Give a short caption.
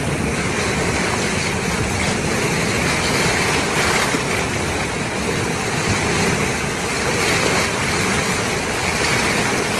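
A steady rushing noise of flash-flood water mixed with wind on the microphone.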